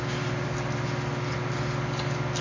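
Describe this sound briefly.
Steel fork mashing avocado in a plastic tub, with many sharp clicks and taps of the fork against the tub, over a steady low hum from a running microwave oven.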